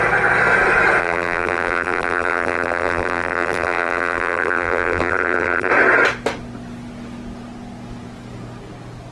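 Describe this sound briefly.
A nursery white-noise sound machine hissing steadily, growing louder up close.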